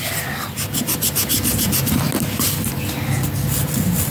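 Pencil lead scratching on notebook paper in a run of quick back-and-forth strokes.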